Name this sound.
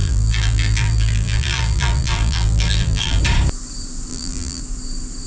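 insects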